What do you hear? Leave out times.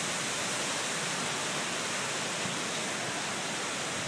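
Hangar foam fire-suppression system discharging through floor grate nozzles.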